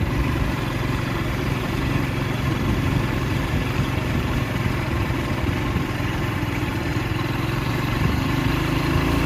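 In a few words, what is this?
vehicle engine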